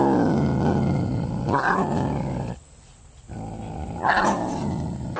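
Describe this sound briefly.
Lion roaring.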